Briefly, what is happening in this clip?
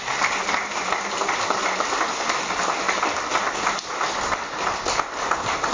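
Audience applauding.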